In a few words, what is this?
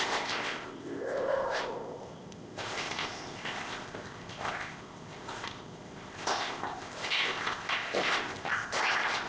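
footsteps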